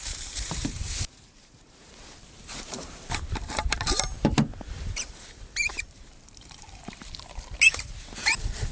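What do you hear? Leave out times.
Picnic handling sounds.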